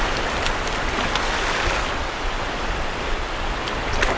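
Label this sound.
surf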